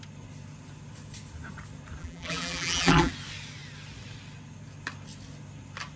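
A corded handheld power drill runs for about a second roughly two seconds in, its pitch rising and then falling, loudest just as it stops. A steady low hum underlies it, with a few light clicks afterwards.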